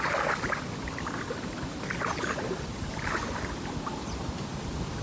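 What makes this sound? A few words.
wading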